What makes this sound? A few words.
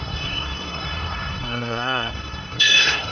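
traffic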